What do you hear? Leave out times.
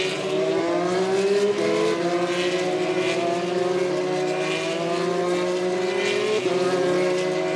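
Formula 3 cars' naturally aspirated V6 engines at full throttle, several at once, lapping past. Each engine note climbs and drops back at every upshift, over and over.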